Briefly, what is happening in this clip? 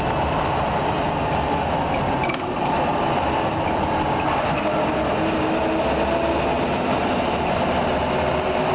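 Scania K93CRB bus's six-cylinder diesel engine under way, heard from inside the saloon over road noise. The engine note shifts in pitch several times.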